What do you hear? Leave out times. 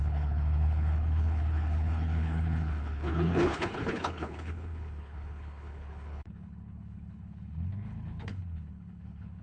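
Off-road 4x4 engine running low and revving up and down in steps as it crawls a rocky trail.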